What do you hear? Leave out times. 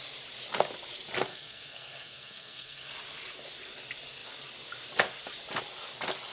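Kitchen faucet running in a steady stream into a stainless steel bowl of eggplant slices as they are rinsed of their salt water. Scattered through it are a few sharp clinks and knocks from the bowl and slices being handled in the sink.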